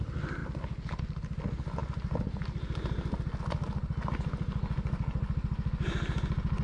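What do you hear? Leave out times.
Small motor scooter engine puttering as the scooter rides up a rough dirt track, getting steadily louder as it comes closer, with a few light knocks along the way.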